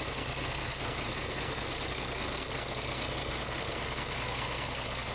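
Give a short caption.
2018 Scania R tractor unit's Euro 6 diesel engine idling steadily, heard up close in the open engine bay.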